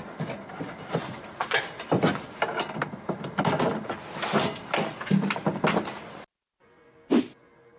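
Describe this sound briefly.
Irregular clanks, knocks and rattles of a steel MOLLE panel being handled and folded up flat against a vehicle's rear door.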